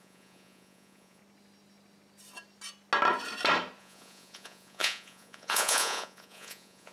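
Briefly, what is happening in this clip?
Power drill with a spear-point tile bit boring through a ceramic tile.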